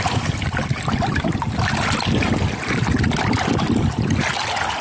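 Shallow seawater lapping and trickling over a rocky shore bottom, a continuous wash with irregular low surges.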